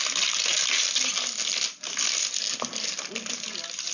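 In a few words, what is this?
card pack wrapper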